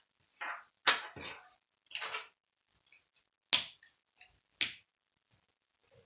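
Plastic K'nex rod and connector pieces being handled and snapped together over a wooden table: irregular sharp clicks and short plastic rattles, about a dozen in all, the loudest about a second in and about three and a half seconds in.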